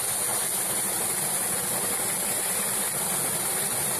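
Water gushing hard from a pipe outlet and splashing into a pool, a loud, steady rush.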